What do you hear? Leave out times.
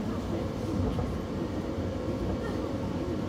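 Steady running noise inside a Confederation Line light-rail car (Alstom Citadis Spirit) at speed: low rumble of steel wheels on rail with a faint motor whine.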